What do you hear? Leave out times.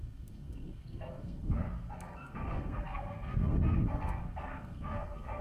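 A pack of beagles baying as they run a scent trail, many voices yelping over one another without a break.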